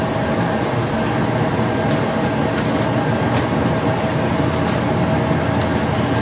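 Steady machine-like hum and hiss with a constant mid-pitched whine. It cuts out briefly just after the start.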